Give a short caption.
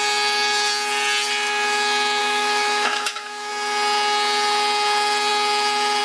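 Combination planer-thicknesser running and planing a pine board: a steady motor and cutter-head whine under the rasping noise of the blades cutting wood.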